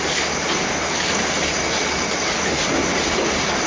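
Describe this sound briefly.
Noodles and rice sizzling in a wok over a wood fire, a steady hiss.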